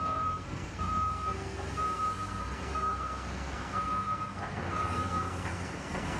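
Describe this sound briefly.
Cat wheel loader's diesel engine running.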